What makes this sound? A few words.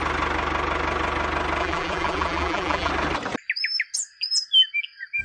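toy tractor motor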